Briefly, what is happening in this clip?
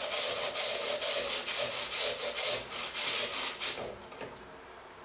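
Potato being grated on a flat handheld metal grater.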